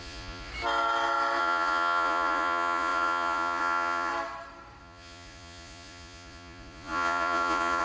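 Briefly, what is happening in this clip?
A 1947 ALCO S2 diesel locomotive and its passenger cars rolling past, with rapid clicks of wheels over rail joints over a low engine rumble.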